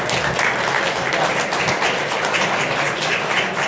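A small audience applauding steadily, many scattered hand claps at once.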